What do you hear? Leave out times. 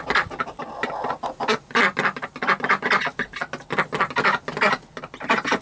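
Domestic ducks quacking, over and over in runs of short calls with brief pauses between them.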